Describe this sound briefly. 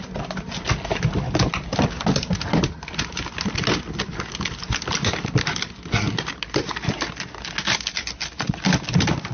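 Plastic bag and wrapping-paper rolls crinkling and crackling as a small dog burrows and shifts around inside the bag.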